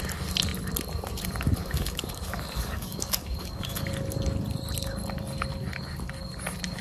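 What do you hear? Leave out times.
Stray cats eating: small, irregular crunching clicks as they chew dry kibble, with licking at a squeeze-tube cat treat, over a low background rumble.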